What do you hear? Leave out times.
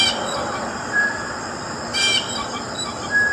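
Blue jay calling.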